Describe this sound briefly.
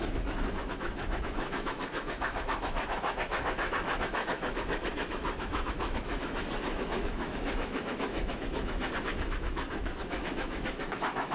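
Two steam locomotives, a NSW 30 class and a 36 class, working a train up a steep grade, their exhaust chuffing over the clatter of the carriage wheels on the rails, heard from a window of the train.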